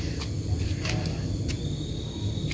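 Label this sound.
insect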